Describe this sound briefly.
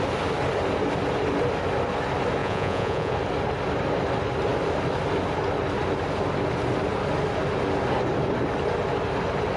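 Vaporetto water bus under way, its engine running steadily with water rushing along the hull.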